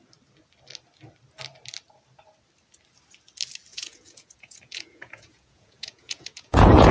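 Pet rat chewing a cookie treat: faint, irregular little crunches and clicks. Near the end, loud wind noise buffeting a microphone cuts in abruptly.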